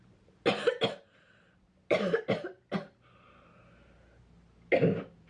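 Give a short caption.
A woman coughing in hard fits after choking on a sip of cappuccino.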